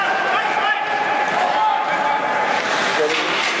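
Indoor ice hockey play: skates scraping the ice, with sticks and puck knocking, in a reverberant rink. A steady pitched tone is held for nearly three seconds and then stops.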